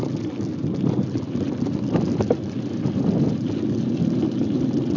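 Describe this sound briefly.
Mountain bike riding on a dirt trail.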